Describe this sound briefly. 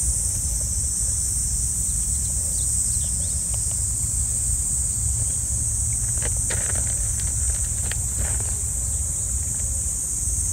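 Steady high-pitched chorus of insects, with a low rumble underneath and a few soft taps and rustles.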